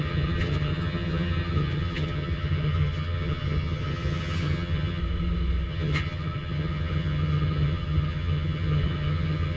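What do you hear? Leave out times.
Vespa GTS 300 ie scooter's single-cylinder four-stroke engine running steadily on the move.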